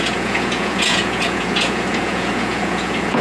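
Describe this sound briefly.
Metal ladle clinking and scraping in a pot of soup as it is ladled into a ceramic mug: faint, irregular taps and clicks.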